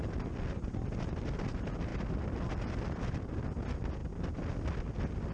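Wind buffeting the microphone as an aluminum fishing boat runs under power, with steady engine and water noise underneath.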